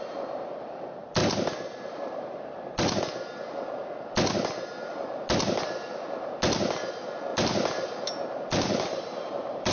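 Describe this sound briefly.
Semi-automatic rifle shots from a retro M16A1 clone in 5.56 mm.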